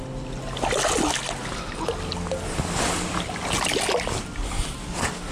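Small hooked European sea bass thrashing and splashing at the surface of shallow water as it is drawn in on the line. The splashing comes in two bursts, about half a second in and around three and a half seconds in, with a few sharp clicks between them.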